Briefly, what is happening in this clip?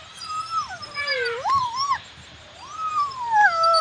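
A toddler's high-pitched squeals and coos, about eight separate calls that glide up and down in pitch.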